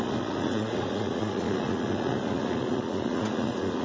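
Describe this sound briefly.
Massey Ferguson 1135 tractor's six-cylinder diesel engine working steadily under load as heard inside its cab, driving a PTO forage chopper (Gehl 1275) cutting corn.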